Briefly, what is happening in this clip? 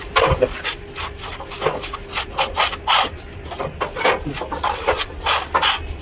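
Irregular scraping, rubbing and knocking of metal as a steel round-pipe handrail is handled and fitted on a steel spiral stair.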